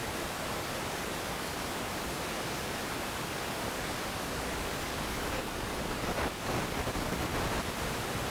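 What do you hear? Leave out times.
Steady loud hiss of noise on the onboard audio of a Multiplex EasyStar 2 RC plane in flight.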